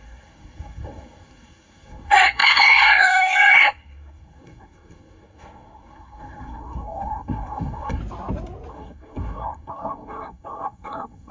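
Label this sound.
rooster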